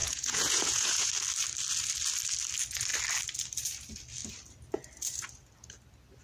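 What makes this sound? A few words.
plastic wrap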